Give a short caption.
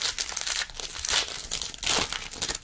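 Silver foil wrapper of a Panini Elite Extra Edition baseball card pack being torn open and crinkled by hand.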